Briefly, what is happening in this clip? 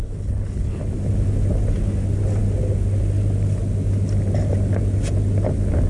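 A motor drones steadily at a low pitch, with a few light clicks and knocks over it.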